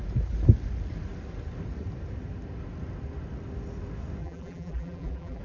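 Typhoon wind buffeting the microphone with a steady low rumble, and one sharp buffet a little under half a second in.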